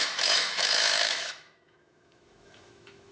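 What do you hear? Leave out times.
Cordless power driver running on the secondary clutch's centre bolt of an ATV's CVT to loosen it off.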